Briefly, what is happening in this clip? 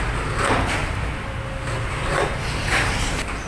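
A small pointed hand tool scraping and cutting grooves into the rubber sole of a sneaker, in a few short, sharp strokes at irregular intervals.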